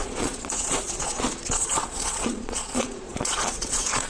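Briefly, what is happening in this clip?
Close-up crunching of a person biting and chewing a slab of compacted, coloured crushed ice: a steady run of crisp crackles, broken by several louder crunches from bigger bites.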